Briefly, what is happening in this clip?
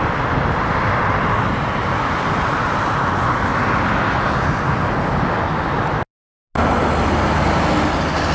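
Jet airliner noise throughout.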